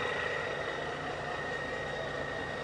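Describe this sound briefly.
Fishing boat's diesel engine idling, a steady running sound with a faint constant high whine.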